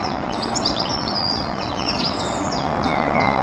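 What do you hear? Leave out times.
European goldfinch singing.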